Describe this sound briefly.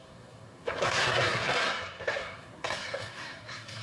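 Metal scraping and knocking as a new front engine mount is forced down into its bracket, a tight fit that won't seat easily.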